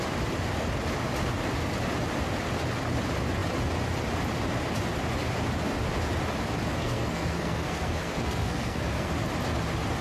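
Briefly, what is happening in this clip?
Steady rain, a dense even hiss with faint scattered drop ticks.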